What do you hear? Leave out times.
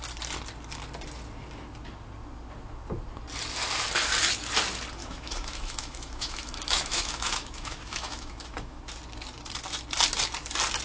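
Foil trading-card pack wrappers being torn open and crinkled by hand, faint and on and off, in several short spells of crackling.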